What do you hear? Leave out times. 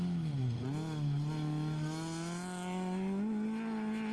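Peugeot 306 rally car's engine revving hard, its pitch climbing and dropping again and again as the car accelerates and slows through the course. The sound changes abruptly a few times.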